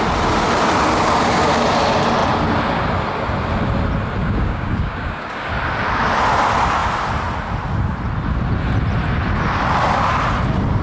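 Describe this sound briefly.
Boeing 787-8 jet engines at takeoff thrust: a loud, continuous roar with a deep rumble. It swells several times as the airliner rolls down the runway, lifts off and climbs away.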